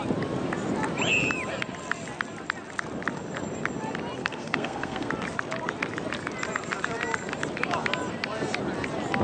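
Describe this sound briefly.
Voices of players and spectators talking and calling out across a soccer field during play.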